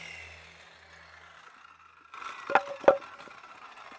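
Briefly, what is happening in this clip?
Power miter saw running through rough-cut lumber, its whine falling slowly as it winds down.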